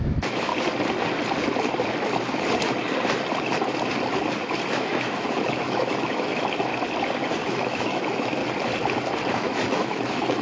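Mountain stream running steadily, an even rush of water, after a brief low rumble at the very start.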